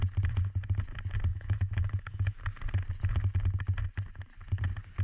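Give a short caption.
A Kona Process 153 mountain bike ridden fast downhill: tyres rolling over dirt and roots with constant small knocks and rattles from the bike, under a steady low wind rumble on the GoPro's microphone.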